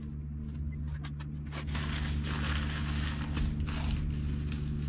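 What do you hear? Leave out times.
Small clicks of handling.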